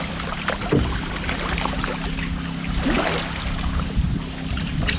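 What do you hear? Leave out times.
Kayak paddle strokes dipping and splashing in calm water.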